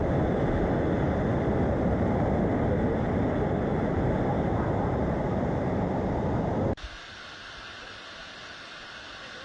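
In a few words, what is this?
river water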